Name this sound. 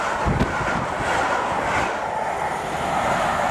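steam train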